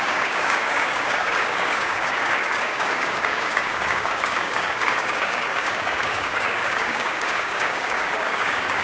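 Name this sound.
applause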